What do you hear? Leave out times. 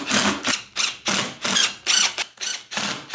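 Cordless impact driver driving screws through a pine cross member into the slats.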